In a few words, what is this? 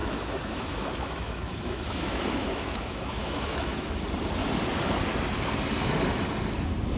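lake waves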